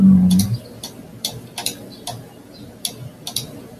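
Computer mouse clicking, about seven sharp clicks at irregular intervals, as fields are placed and signers picked from a dropdown. A short low hum, the loudest sound, comes just after the start.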